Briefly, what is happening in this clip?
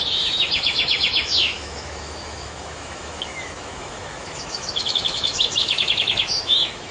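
Woodland birdsong.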